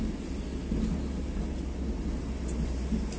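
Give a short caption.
Steady low rumble of a moving vehicle's engine and road noise while driving down a street, with a few brief louder swells as traffic passes.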